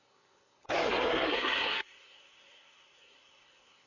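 A loud burst of rushing noise, about a second long, on the cockpit intercom audio, switching on and cutting off abruptly like an open mic channel being keyed, with only faint hiss and a thin steady tone before and after.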